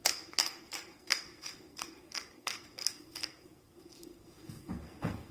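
Hand-twisted pepper mill grinding, its mechanism clicking at about three clicks a second before stopping. A couple of duller knocks follow about four and a half seconds in.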